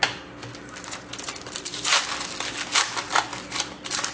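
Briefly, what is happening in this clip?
Trading cards handled and set down with a few sharp clicks.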